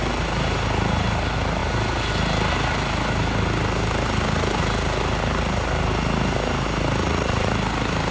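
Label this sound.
helicopter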